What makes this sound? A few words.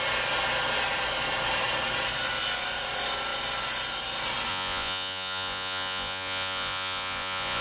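table saw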